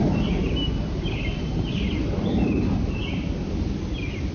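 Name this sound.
airplane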